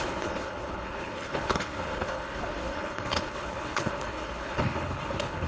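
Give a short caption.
Scattered sharp clicks and taps of hard plastic as a Toshiba Satellite C55 laptop's battery is pushed into its bay and the bottom case is worked with a screwdriver.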